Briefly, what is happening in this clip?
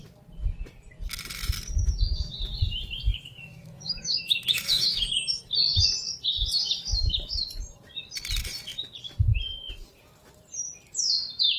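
Small birds chirping again and again in short, high calls, with scattered low thuds.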